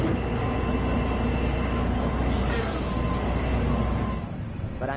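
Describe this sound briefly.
Semi-truck diesel engine running steadily as the rig is manoeuvred, with people talking nearby.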